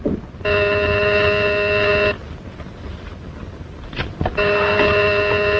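Electric apartment doorbell buzzing twice. Each ring is a steady tone lasting about a second and a half, with a pause of about two seconds between them. A sharp click comes just before the first ring.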